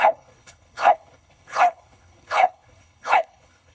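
A dog barking steadily, six sharp barks about one every three-quarters of a second.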